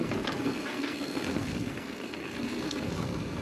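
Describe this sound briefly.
Mountain bike riding fast downhill on a dirt singletrack: tyre noise on the dirt, with frequent clicks and knocks from the bike over bumps, over a steady buzz.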